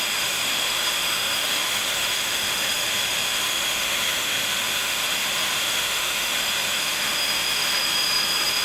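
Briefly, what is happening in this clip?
Small handheld rotary tool with a pink grinding stone, running at high speed as it grinds and smooths the punched holes in a jar lid.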